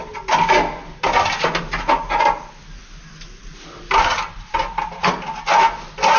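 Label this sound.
scraping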